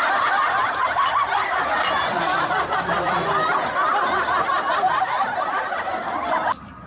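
Loud laughter that cuts off abruptly about six and a half seconds in.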